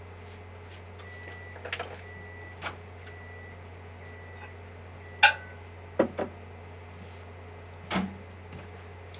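Microwave oven beeping: a run of short high beeps about a second apart, followed by sharp clunks and knocks, the loudest a little past halfway, as its door is opened and a dish is handled.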